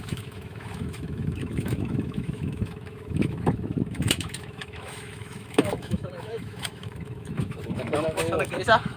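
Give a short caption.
Small outrigger fishing boat's engine running steadily, with scattered sharp knocks as a freshly caught skipjack tuna and the fishing gear are handled in the boat.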